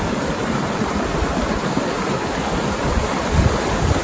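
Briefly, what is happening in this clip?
Mountain river rushing steadily, a dense, even sound of running water.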